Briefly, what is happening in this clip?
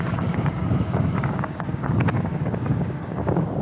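Wind buffeting the microphone of a helmet-mounted camera on a moving e-bike: a steady low rumble with scattered small clicks.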